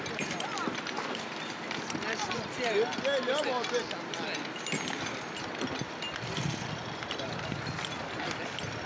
Avenue de Lecole, Kinshasa, République démocratique du Congo - stone quarry
People break stones, hammering, talking and singing.